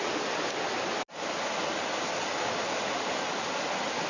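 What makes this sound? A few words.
water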